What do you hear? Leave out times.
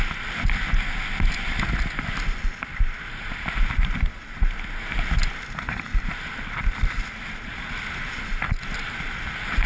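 Skis hissing and scraping over snow on a downhill run, with irregular knocks and low rumbling thumps from the ride jolting the camera.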